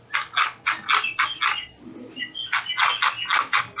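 The RC car's small electric steering motor and gears whirring in short bursts, about four a second, as the steering is flicked left and right from the phone app: two runs of about six whirs each, with a pause near the middle.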